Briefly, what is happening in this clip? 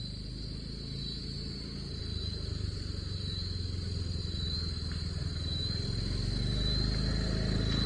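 Motorbike engine running with a low rumble that grows steadily louder, under a steady high-pitched insect trill.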